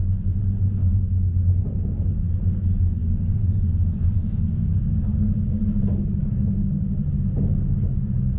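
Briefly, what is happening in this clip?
Cable car running down its rope, heard from inside the cabin.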